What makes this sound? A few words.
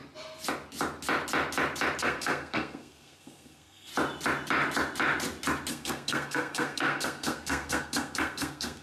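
knife chopping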